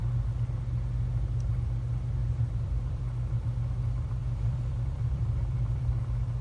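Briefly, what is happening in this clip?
Cup turner's small electric motor running steadily, a low even hum.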